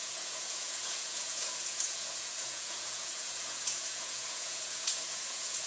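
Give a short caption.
Steady sizzling hiss of onions frying in a pan.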